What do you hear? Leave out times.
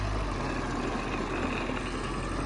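Heavy diesel earthmoving machinery running steadily as a bulldozer and dump trucks work soil.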